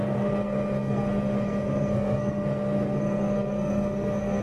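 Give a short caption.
Helicopter engine and rotor running steadily in flight, heard from inside the cabin as a constant drone with a strong low hum.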